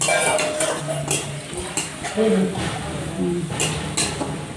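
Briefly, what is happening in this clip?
Long metal spatula scraping and knocking against a metal kadai while stirring frying onions and chilli powder, with the food sizzling faintly underneath.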